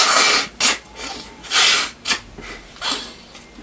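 A person breathing out in several short, hard, noisy puffs without voice; the loudest is at the start and another comes about two seconds in.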